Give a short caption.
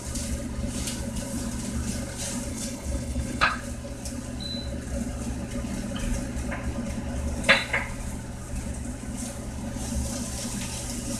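Stir-fried pork and onions sizzling in a frying pan while a wooden spatula stirs and scrapes through them, with a few knocks of the spatula against the pan, over a steady low hum.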